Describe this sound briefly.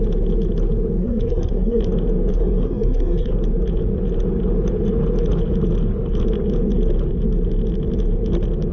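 Steady wind rush on a bike-mounted camera's microphone with tyre noise on asphalt, from a road bicycle riding at about 37 km/h. A constant light rattle of small clicks runs through it.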